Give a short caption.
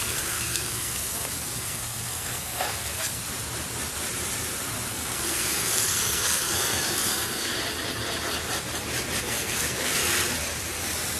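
Garden hose spray nozzle hissing as water jets onto a boat hull and splashes off, rinsing off wax sealant.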